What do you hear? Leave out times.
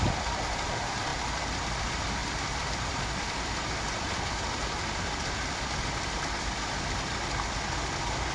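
Small rock waterfall splashing steadily into a shallow garden pond, an even rushing of falling water.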